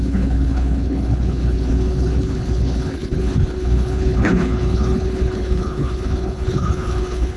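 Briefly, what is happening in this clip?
Caterpillar 314 excavator's diesel engine running steadily as it works, with scattered sharp cracks and snaps of wood and brush as trees are pushed over.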